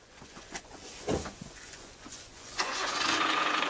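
A few light knocks and one heavier thump, then about three-quarters of the way through a vehicle engine starts and runs steadily.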